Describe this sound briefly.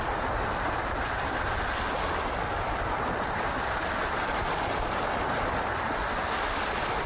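Ocean surf.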